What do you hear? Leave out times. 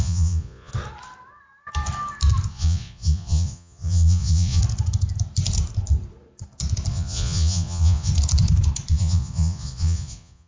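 Typing on a computer keyboard: quick runs of keystrokes broken by brief pauses.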